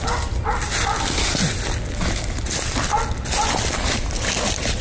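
Boots stepping through dry fallen leaves on garden soil, a scattered faint crunching and rustling, with a few faint animal calls.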